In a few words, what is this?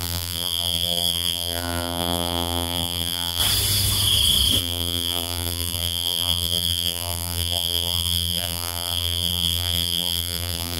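crickets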